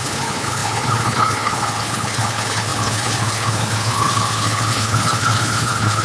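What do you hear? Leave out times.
A siren wailing.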